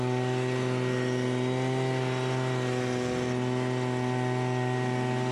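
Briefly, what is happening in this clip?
Tractor diesel engine running at a steady speed, driving a New Holland BC5070 square baler through its PTO shaft, with the baler's chain drive running.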